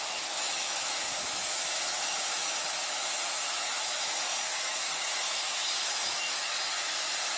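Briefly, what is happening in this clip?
Boeing 777 jet engines during touchdown and rollout: a steady, even rush of jet noise with no distinct tones, unchanging in loudness.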